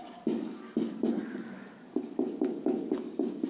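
Marker pen writing on a whiteboard: short scratchy strokes and taps, a few spaced out at first, then after a pause near the middle a quicker run of about eight.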